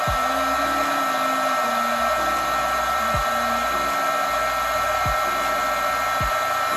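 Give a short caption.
Small handheld heat gun blowing hot air steadily, its motor noise carrying a steady whine, as it heats a GoPro Hero 8's case before prying.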